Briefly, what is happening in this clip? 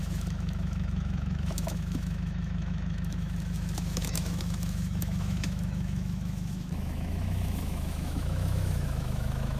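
Toyota Hilux engine working under load as the truck crawls up a steep rocky track, its pitch rising and falling with the throttle.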